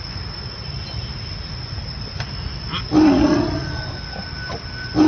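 White tiger snarling twice, two short loud roars about two seconds apart.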